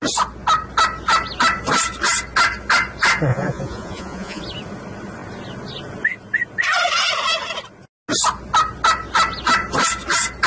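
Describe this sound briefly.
Domestic turkey toms gobbling in chorus.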